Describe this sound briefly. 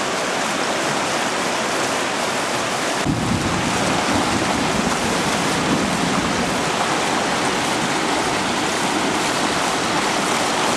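Floodwater rushing steadily down a street, a dense, even wash of water noise.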